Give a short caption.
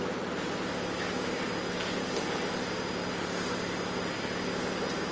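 Mitsubishi 3000GT VR4's twin-turbo V6 idling steadily with a low hum through a modified factory exhaust: 3-inch pipe into the stock muffler, with twin 2.25-inch tailpipes welded on.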